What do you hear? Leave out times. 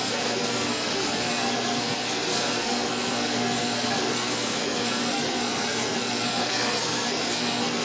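Laser engraver running during an engraving pass on metal plates.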